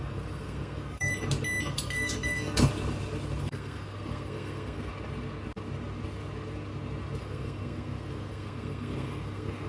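Handheld electric facial massage device beeping a quick run of about five short high beeps, then a knock, over a steady low hum.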